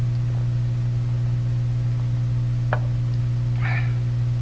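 Steady low electrical mains hum with a ladder of overtones from a transferred old recording, with a single sharp click about three seconds in and a brief soft rustle just before four seconds.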